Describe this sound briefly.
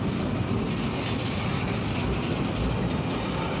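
Diesel locomotive passing close by, its engine running with a loud, steady rumble along with the wheels on the rails.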